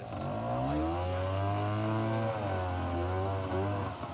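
Trials motorcycle engine revving up and down as it climbs a rocky section, the throttle opened and eased in long rises and falls of pitch, with a few quick blips near the end.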